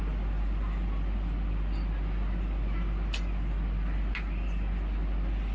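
Steady low electrical hum of a glass-topped electric cooktop switched on under a pan. Two short clicks come about a second apart midway through, the second louder.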